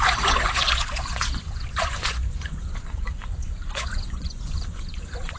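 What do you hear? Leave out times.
Muddy pond water sloshing and splashing as two men wade chest-deep and grope for fish by hand.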